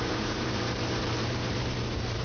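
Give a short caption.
Outboard motor driving a speedboat at speed.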